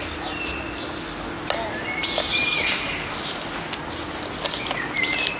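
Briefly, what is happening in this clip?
Small birds chirping outdoors.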